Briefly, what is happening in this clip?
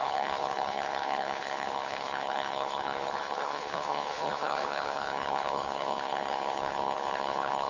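Cordless drill boring into a wooden fence post with a concrete (masonry) bit.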